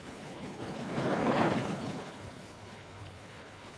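Surf on the beach: a wave breaking and washing in, swelling about a second in and then fading away.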